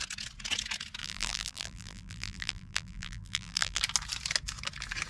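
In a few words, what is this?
packaging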